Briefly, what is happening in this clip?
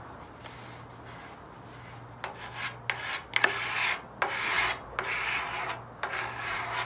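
Squeegee strokes rubbing back and forth over the paper-backed vinyl decal on a motorcycle fuel tank, in many quick, irregular scraping passes over a steady low hum. The squeegeeing is pressing the soapy water out from under the decal so that it sticks to the tank.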